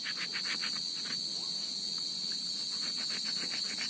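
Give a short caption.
Night insect chorus of crickets and similar insects: a steady high-pitched trill with a dense, fast pulsing underneath that drops out briefly a few times.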